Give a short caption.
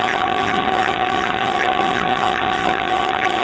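Steady electrical hum and hiss from a nest-box camera's audio.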